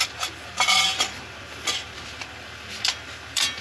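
Bolt of a bolt-action rifle, a Savage 110 Elite Precision, being worked by hand: a handful of sharp metallic clicks and clinks, with a short metallic ring about half a second in and the sharpest click near the end.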